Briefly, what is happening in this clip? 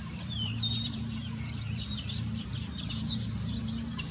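Common starling singing: a rambling run of quick clicks, rattles and short whistles.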